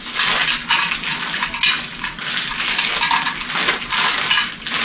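A metal hip flask and its packaging being handled: steady rustling with many small clicks and light metallic scrapes.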